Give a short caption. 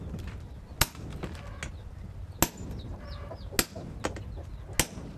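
Hammer blows on red-hot axle steel on an anvil during hand forging.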